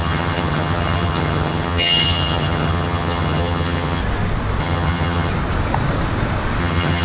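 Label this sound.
car horn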